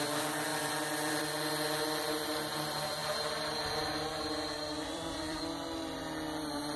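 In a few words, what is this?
drone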